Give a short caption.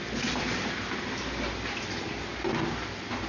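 Metal ladle knocking and scraping against a plastic bowl and a large aluminium cooking pot as marinated chicken is scraped into the pot and stirred.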